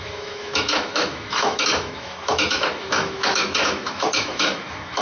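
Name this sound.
hand tools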